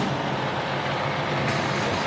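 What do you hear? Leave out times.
Rotor aluminium die-casting machine running: a steady mechanical hum broken by several short hisses of compressed air as its pneumatic cylinders move.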